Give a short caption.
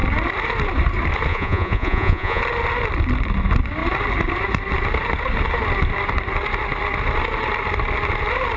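Carcross buggy's engine running at high revs, heard onboard, its pitch dropping sharply and climbing back again several times, with steady wind and dirt noise on the microphone.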